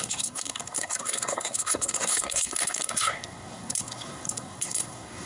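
Ratchet wrench clicking rapidly for about three and a half seconds as a bolt on the engine block is loosened, followed by a few separate metallic clicks.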